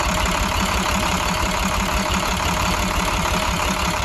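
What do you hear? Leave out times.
2009 International MaxxForce DT inline-six diesel engine idling steadily.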